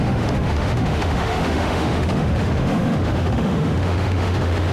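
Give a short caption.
Supercharged V6 of a Pontiac Grand Prix GTP running as the car moves up for a drag launch, with two short bursts of tyre squeal from wheelspin.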